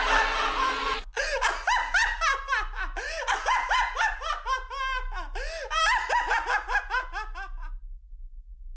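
A person laughing, a long run of quick rising-and-falling 'ha' sounds, which cuts off suddenly about seven and a half seconds in, leaving only a low steady hum.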